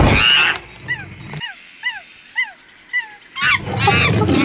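Wild animal calls: loud harsh calls, then a run of about five short falling chirps at roughly two a second, then harsh calls again about three seconds in.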